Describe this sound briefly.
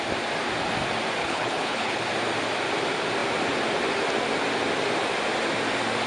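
Nishitetsu 3000 series electric train rolling slowly along a station platform.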